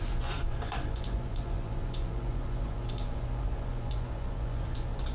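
Computer keyboard keys struck one at a time, a sparse, irregular run of about a dozen clicks, over a steady low hum.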